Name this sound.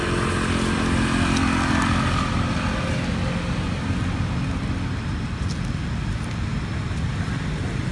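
vehicle engine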